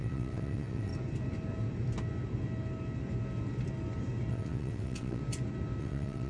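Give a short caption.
Steady machinery noise inside a parked airliner's cabin during refuelling: a strong low hum with a steady high whine over it and a few light clicks.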